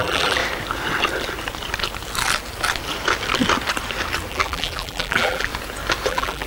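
A man biting and chewing roast chicken, with irregular short mouth clicks and crunches.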